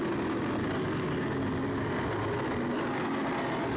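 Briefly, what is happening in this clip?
A field of dirt-track race cars running laps together, their engines overlapping in a loud, continuous sound, with pitches rising and falling as cars pass and change speed.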